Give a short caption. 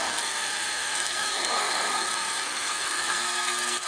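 Small milling machine running steadily with an end mill cutting a slot into a metal connecting-rod blank held in a vise: a constant motor whine over a hiss of cutting.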